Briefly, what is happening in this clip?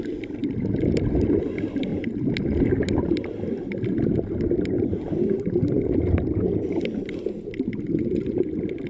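Muffled churning and sloshing of water picked up by a submerged camera in shallow water under waves. The sound is low and swells and ebbs irregularly, with a few brief brighter gurgles.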